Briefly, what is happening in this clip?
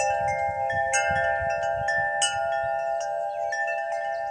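Wind chimes ringing in a breeze, struck over and over so that their long, sustained tones overlap, with higher notes sounding on top.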